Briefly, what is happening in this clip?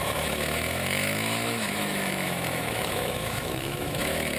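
Supermoto race motorcycle engine heard onboard at racing pace, its revs climbing hard on each acceleration and dropping away as the bike brakes and leans into the next corner, over and over.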